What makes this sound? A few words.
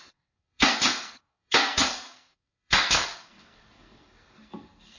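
nail gun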